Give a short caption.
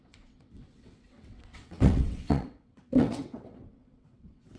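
A large cardboard shipping box being handled as its plastic side clips are squeezed and pulled out: a few light clicks.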